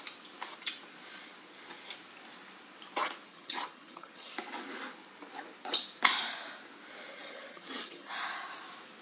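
Close-up eating sounds: wet chewing and mouth smacks as grilled chicken and rice are eaten by hand, with scattered short clicks and a few louder bursts about five and a half and seven and a half seconds in.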